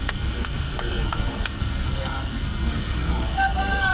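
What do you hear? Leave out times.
Wind buffeting the microphone outdoors, a steady low rumble.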